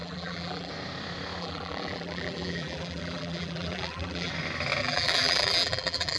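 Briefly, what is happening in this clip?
Cars and motorcycles driving slowly up a steep hill, their engines making a steady hum.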